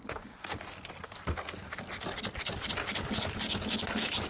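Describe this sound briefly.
Loose bricks being worked out of a damaged brick wall by hand: scattered sharp knocks of brick against brick, over gritty scraping of brick and old mortar.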